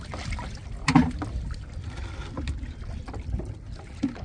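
Sea water sloshing around a crab trap as it is lifted and handled in the shallows, with wind buffeting the microphone as a steady low rumble. A brief louder knock or splash comes about a second in.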